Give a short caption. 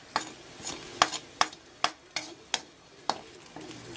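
Chopped garlic sizzling in oil in a metal wok, with a spatula clicking and scraping against the pan.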